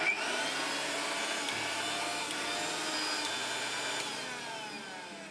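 Sahara Pride mixer grinder's 750-watt motor switched on at the knob and run with no jar fitted: a steady high whine that, about three and a half seconds in, falls in pitch as the motor is switched off and winds down.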